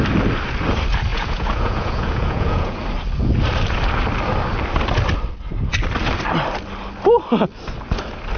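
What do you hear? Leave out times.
Mountain bike riding down a dry dirt trail: a constant rush of tyre and wind noise with frequent rattles and knocks over rough ground.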